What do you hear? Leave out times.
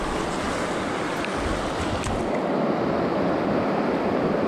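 Steady rush of a fast-flowing river's current.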